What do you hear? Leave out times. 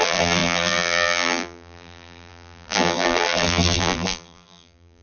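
Briggs & Stratton small engine spun over by its electric starter in three bursts.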